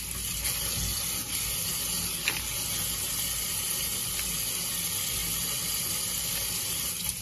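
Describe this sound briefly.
Tap water running into a stainless steel sink while green mussels are washed and cleaned.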